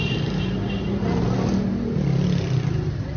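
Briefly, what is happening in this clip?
Busy street ambience: a steady low rumble of motor traffic.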